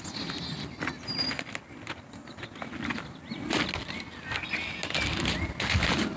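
Footsteps crunching and rustling through dry fallen leaves and twigs, irregular, with the loudest crunch near the end.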